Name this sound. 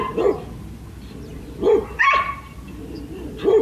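dog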